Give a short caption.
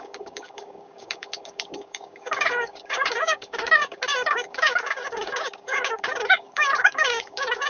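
A metal spoon clicking and scraping against a stainless steel bowl as dry flour mix is stirred.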